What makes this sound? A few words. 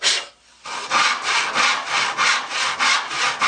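handsaw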